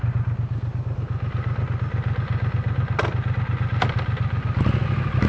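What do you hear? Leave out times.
Triumph Speed Twin 900's parallel-twin engine idling with a steady low pulse.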